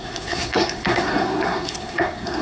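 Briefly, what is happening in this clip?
A handful of sharp metallic clicks and clunks from a bare Toyota W58 five-speed manual gear train being handled on a bench stand.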